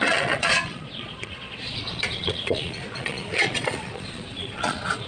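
Metal cookware clattering: the lid coming off an aluminium rice pot, then a steel spatula knocking and scraping against the pot and the steel tiffin box steamed inside the rice. It comes as several separate clinks, the loudest about two-thirds of the way through.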